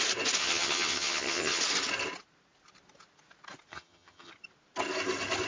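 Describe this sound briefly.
Bowl gouge cutting a spinning pine bowl blank on a wood lathe: a steady hiss of shavings over the hum of the lathe.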